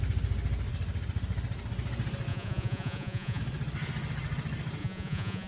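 Beiben concrete mixer truck's diesel engine idling: a steady low rumble with an even, fast pulse.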